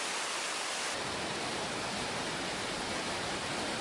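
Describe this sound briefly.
Whitewater rapids rushing in a steady, unbroken noise.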